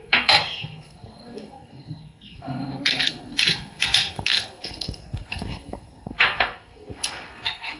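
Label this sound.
glass bowl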